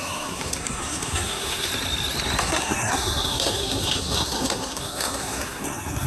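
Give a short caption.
ARRMA Mojave 4S RC truck's brushless electric motor and drivetrain whining, rising and falling in pitch as it accelerates and slides on loose dirt, with a few louder bursts.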